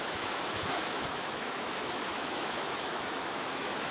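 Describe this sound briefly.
Heavy rain and strong wind of a windstorm, a steady rushing noise with a few faint ticks of drops striking.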